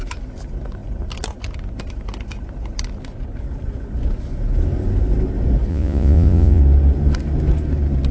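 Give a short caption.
A car driving on an unpaved dirt and gravel road, heard from inside the cabin.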